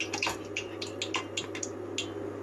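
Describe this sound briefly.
Butchi (sweet potato and glutinous rice balls) deep-frying in hot oil: a steady sizzle with irregular crackling pops and clicks, mixed with a wire strainer clinking and scraping against the pot.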